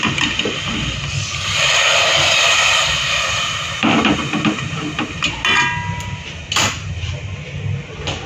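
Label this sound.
cooking pot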